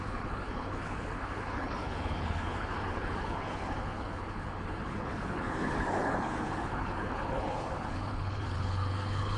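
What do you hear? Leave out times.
Motorcycle engine idling while road traffic passes close by, cars and a truck each swelling and fading as they go past.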